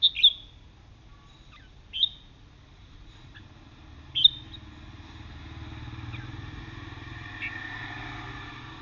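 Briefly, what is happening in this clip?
Caged red-whiskered bulbuls calling.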